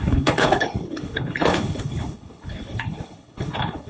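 Sharp metal clicks and knocks as a pasta roller attachment is handled and fitted back into a stand mixer's attachment hub, two louder ones in the first two seconds and fainter taps after.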